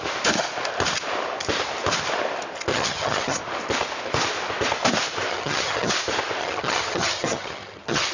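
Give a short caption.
Benelli Supernova pump-action shotgun firing a long, fast string of loud shots during a competition stage run.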